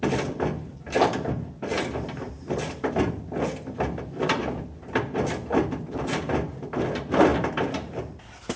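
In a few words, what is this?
fuel tank strap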